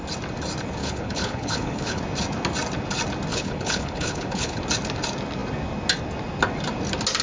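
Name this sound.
ratchet wrench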